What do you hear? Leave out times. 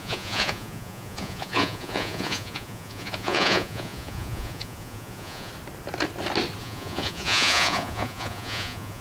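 VHS tapes in plastic clamshell cases and cardboard sleeves being handled.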